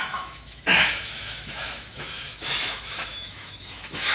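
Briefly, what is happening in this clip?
A person's forceful huffing breaths and grunts.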